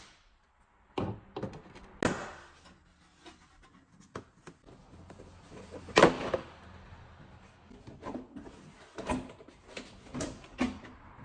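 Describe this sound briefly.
Car detailing workshop sounds.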